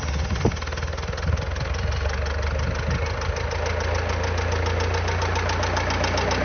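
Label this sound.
tractor engine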